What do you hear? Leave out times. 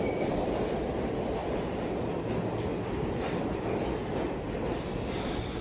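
New York City subway train pulling into an underground station, its steel wheels rumbling and clacking on the rails as the cars run past the platform.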